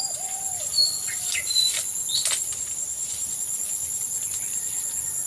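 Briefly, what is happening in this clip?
A steady, high-pitched drone of insects.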